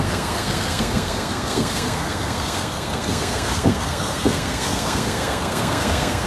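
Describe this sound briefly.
Wind buffeting the microphone over choppy water washing against a gondola's hull, with a few short low thumps of waves slapping the boat.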